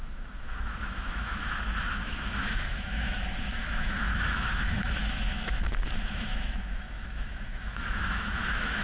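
Wind buffeting a GoPro's microphone while a snowboard slides over crusted snow: a steady rumble and hiss. A couple of sharp clicks about four and a half and five and a half seconds in.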